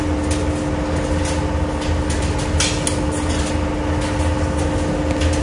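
Laundromat tumble dryer running: a steady motor hum as the drum turns. Brief irregular rattles come from the load tumbling inside.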